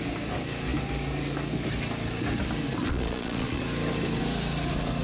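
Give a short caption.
A steady low mechanical hum and a high hiss that grow louder as the doorway opens onto the outdoors, with a few faint footsteps and knocks from carrying a plastic tub.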